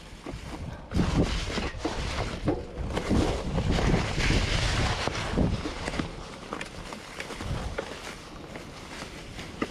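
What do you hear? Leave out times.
Mountain bike riding over a rocky, leaf-strewn trail: tyres and bike clattering over rock and dry leaves, with wind rumbling on the microphone.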